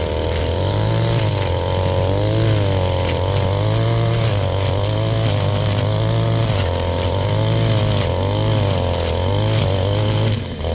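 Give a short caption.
Gas string trimmer (weed eater) engine running at cutting speed as it clears grass and brush, its pitch rising and falling with the throttle.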